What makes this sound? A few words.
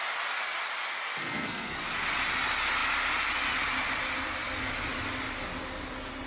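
crowd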